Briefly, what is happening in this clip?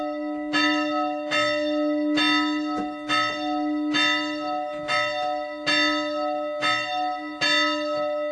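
Church bells ringing.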